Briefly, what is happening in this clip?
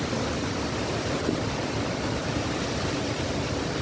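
Strong gusting wind of a dust storm rushing through trees, a steady noise with a restless low rumble of wind on the microphone.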